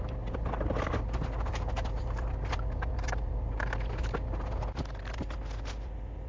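Scattered light clicks and small knocks of a hand handling the open desktop computer, over the steady low hum of the running machine.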